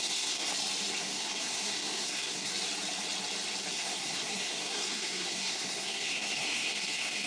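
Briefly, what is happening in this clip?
Brastemp top-loading washing machine working with its tub full of water. Steady rushing and churning of water, with a low motor hum under it.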